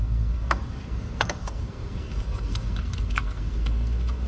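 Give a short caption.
Metal hand tools clinking and tapping in irregular, sharp clicks, some ringing briefly, over a steady low rumble.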